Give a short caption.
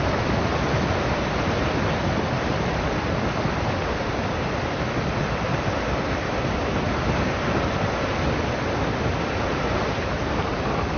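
Steady rushing noise of a vehicle driving on wet beach sand, picked up by a camera mounted on the outside of the vehicle.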